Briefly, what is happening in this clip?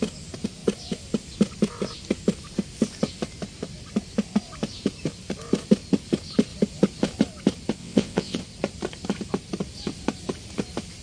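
Quail pecking grain off a cardboard sheet.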